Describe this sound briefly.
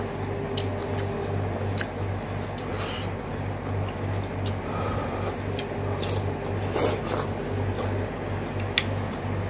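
Close-up eating sounds: a person chewing dumplings, with scattered soft clicks and smacks from mouth and chopsticks, over a steady low hum.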